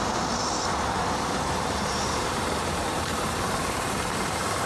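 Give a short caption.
Steady outdoor background rumble of distant road traffic.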